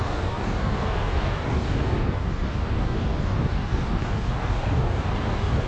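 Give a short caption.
Strong storm wind buffeting the microphone in a steady, heavy low rumble, over the wash of large waves breaking on a sandy beach.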